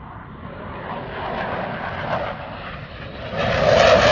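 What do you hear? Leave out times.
Su-22 Fitter fighter-bomber's single Lyulka AL-21F-3 afterburning turbojet on a low pass.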